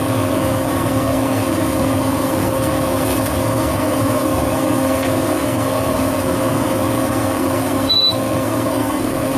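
Cassava getuk balls deep-frying in a saucepan of hot oil, the oil sizzling steadily over the steady hum of an induction cooktop. A single short, high beep sounds about eight seconds in.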